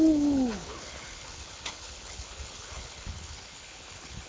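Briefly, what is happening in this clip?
Thick beef burger patties sizzling on a Blackstone flat-top griddle.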